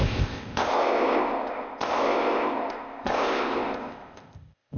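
Three gunshots about a second and a quarter apart, each followed by a long echoing tail; the last echo dies away about four and a half seconds in.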